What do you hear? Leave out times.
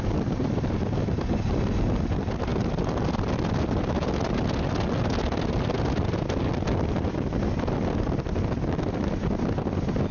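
Motorcycle riding at road speed: wind rushing over the microphone on top of engine and road noise.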